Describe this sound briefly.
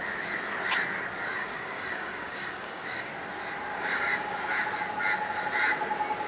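Crows cawing repeatedly.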